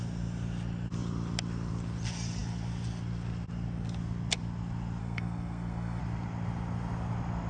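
A steady low motor hum, like an engine or machinery running nearby, with a few sharp clicks and a brief hiss over it.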